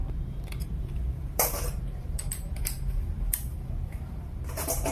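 Scattered light clicks and small metallic rattles of screwdriver bits being handled while a driver bit is changed. There is a cluster of sharper clicks about one and a half seconds in and another near the end.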